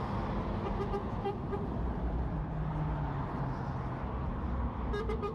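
Heavy motorway traffic rushing past below, with short toots of a lorry's air horn about a second in and again near the end.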